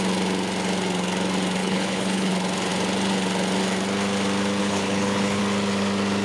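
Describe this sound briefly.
A lawn mower's small Briggs & Stratton engine runs steadily while cutting through snow.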